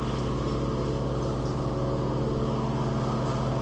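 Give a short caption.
An engine running steadily at one unchanging speed, with a few faint knocks or rustles over it.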